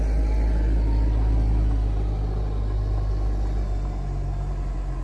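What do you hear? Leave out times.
Semi truck's diesel engine running at idle, its pitch shifting a few times.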